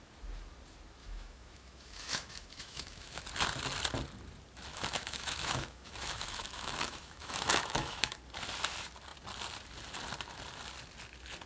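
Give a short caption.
Plastic cling wrap crinkling as it is pulled and stretched over a glass bowl of bread dough.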